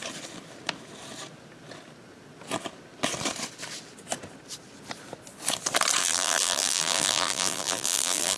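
Trading cards being handled with a few light clicks, then a foil card-pack wrapper crinkling and tearing open from about five and a half seconds in, much louder than the card handling.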